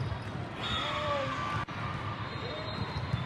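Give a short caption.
Din of an indoor volleyball tournament hall with many games going on: balls being struck, with a sharp hit now and then, and players and spectators talking and calling out.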